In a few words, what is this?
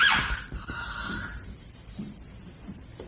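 cockatiel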